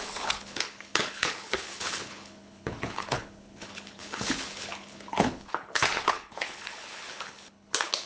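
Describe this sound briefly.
Plastic shopping bags and food packaging rustling and crinkling as groceries are unpacked onto a wooden table, with a few knocks as items are set down.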